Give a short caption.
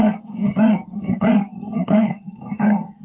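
Leopard giving its sawing call.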